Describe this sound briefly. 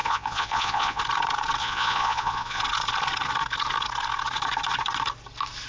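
Wooden craft stick stirring epoxy resin in a plastic cup, scraping the sides and bottom in quick repeated strokes.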